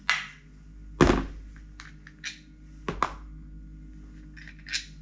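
Several knocks and clicks of metal parts, screws and hand tools being handled and set down on a wooden workbench while a trolling motor's profile clamp is taken apart. The loudest is a single thunk about a second in, and two more come in quick succession near three seconds.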